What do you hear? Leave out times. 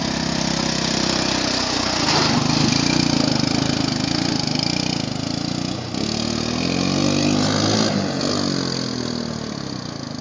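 Small quad ATV engine revving as it pulls away through a flooded trail, with water splashing from the tyres. The engine rises and falls in pitch as it speeds up.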